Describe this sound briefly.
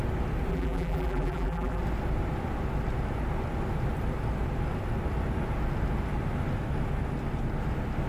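Steady low drone inside a truck's cab at motorway speed: engine and tyre-on-road noise, unbroken throughout.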